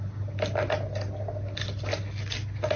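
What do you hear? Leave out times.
Kittens batting at a plastic ball track tower: irregular clacks and rattles as paws strike the plastic rings and the ball rolls round the tracks, over a steady low hum.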